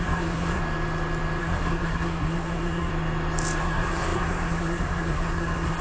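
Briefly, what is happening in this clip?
Cat RM400 reclaimer/stabilizer's diesel engine running steadily at working speed with the rotor engaged, heard from inside the cab as an even drone. The rotor display reads 108 rpm, the first rotor speed, which goes with about 1600 engine RPM.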